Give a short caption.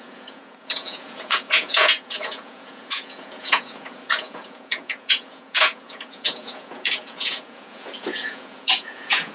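Irregular light metallic clicks and taps as a spanner and small metal parts are handled while the nut on a drill press's quill return-spring housing is fitted, over a faint steady hum.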